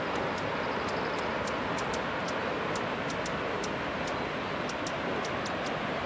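Steady rushing outdoor noise with faint, sharp high ticks a few times a second; it fades away near the end.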